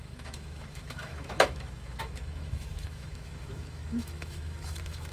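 Steady low outdoor rumble, with one sharp click about one and a half seconds in.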